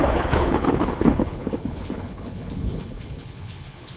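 A thunder rumble dying away over rain, fading steadily from fairly loud to a faint hiss of rain.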